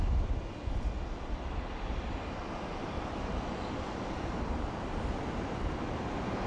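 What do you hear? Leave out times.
Airbus A350's Rolls-Royce Trent XWB turbofans running as the airliner rolls along the runway: a steady jet rumble and rush.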